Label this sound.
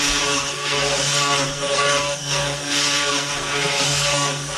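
drill press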